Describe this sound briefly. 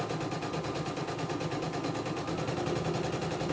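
CNY E900 computerised embroidery machine stitching a design: a rapid, steady clatter of needle strokes as the hoop carriage steps the fabric about. After the repair of its jammed drive and dead power supply, the machine is running through a test embroidery.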